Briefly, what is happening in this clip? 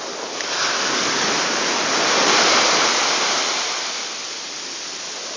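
Ocean surf breaking on a beach: a steady wash of water that swells loud as each wave comes in and fades between.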